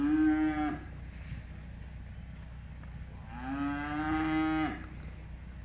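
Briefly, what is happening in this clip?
Cattle mooing over and over.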